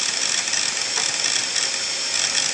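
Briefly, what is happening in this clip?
Opened Seagate Medalist ST38630A hard drive seeking non-stop: the head actuator arm swings back and forth very rapidly, a fast dense chatter of clicks over the steady high whine of the spinning platters.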